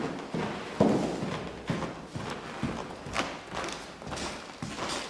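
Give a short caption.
A run of irregular thumps and knocks over a noisy background.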